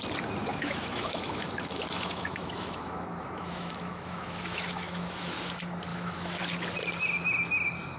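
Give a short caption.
Kayak paddle strokes in calm water, splashing and dripping, with scattered small knocks. Short high chirps come now and then.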